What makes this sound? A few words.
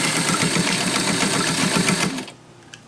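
sewing machine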